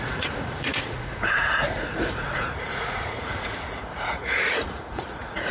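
Men breathing hard, blowing air out through pursed lips against the burn of a Carolina Reaper pepper, with two strong breaths out at about a second and a half and four and a half seconds in. A few sharp taps come in the first second.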